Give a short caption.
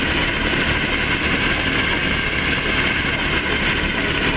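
Diesel locomotive engine idling steadily, a continuous low running note.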